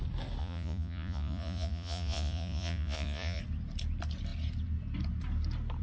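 Metal spoon scraping and scooping the flesh out of a hollowed watermelon, in irregular scrapes and clicks. A steady low rumble runs underneath.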